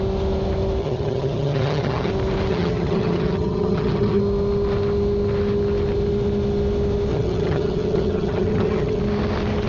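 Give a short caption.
Motorcycle engine running at a steady cruise under heavy wind noise on the microphone.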